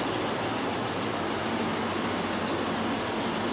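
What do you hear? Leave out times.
Newly replaced Copeland semi-hermetic reciprocating compressor running after being powered back up, with the rest of the refrigeration equipment: a loud, steady mechanical rumble over a low hum.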